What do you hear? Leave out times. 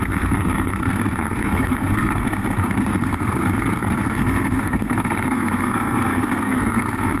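RC model P-47 Thunderbolt's motor and propeller running at high throttle, heard close up from a camera mounted on the plane.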